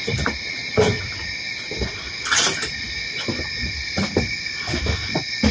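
A steady, high-pitched trill of night insects, crickets, with irregular soft knocks of footsteps on a wooden deck.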